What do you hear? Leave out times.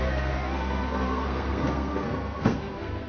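Police siren wailing in a slow rise and fall over a low, steady vehicle engine hum.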